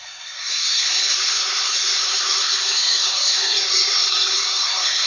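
An electric power tool running steadily with a high whine, starting about half a second in.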